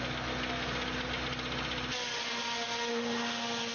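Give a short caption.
Large circular sawmill blade cutting through a log, over the steady running of the mill's drive.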